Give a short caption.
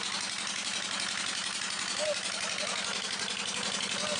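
Diesel engine driving the water pump for jet well drilling, running steadily with a fast, even beat.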